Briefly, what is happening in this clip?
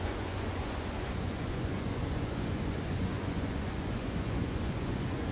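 Steady roar of Victoria Falls plunging into its gorge.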